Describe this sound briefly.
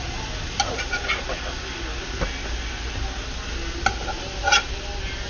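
Chicken breasts and red onion rings sizzling steadily on an electric griddle.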